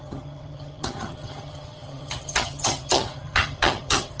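A cat pawing repeatedly into a plastic basin: a quick series of about ten short scuffing strokes, coming faster in the second half, over a steady low hum.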